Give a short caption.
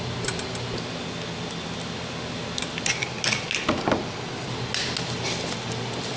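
Eggs being cracked and handled over stainless steel containers.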